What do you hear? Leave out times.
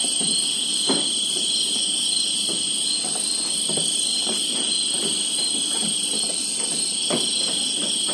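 Night chorus of insects such as crickets, a steady high-pitched shrilling at several pitches at once, with faint scattered clicks underneath.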